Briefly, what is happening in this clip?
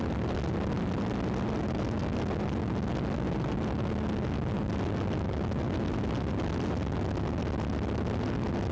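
Open-wheel sprint-style race car's engine running hard at racing speed, heard from the onboard camera over a steady rush of wind and track noise.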